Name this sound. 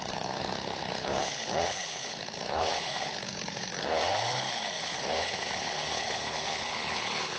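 chainsaw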